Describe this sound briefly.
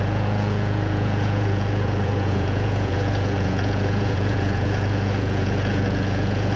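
Honda engine of a Toro Super Recycler walk-behind lawn mower running steadily with a strong low hum while its blade cuts moderately wet, tall grass.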